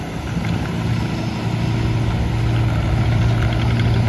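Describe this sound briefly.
Kubota U17 mini excavator's diesel engine running steadily while the boom and bucket are worked.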